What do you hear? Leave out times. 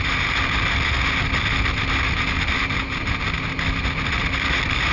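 Jet boat running along a river: a steady engine drone under rushing water and wind.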